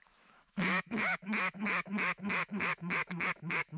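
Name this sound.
duck call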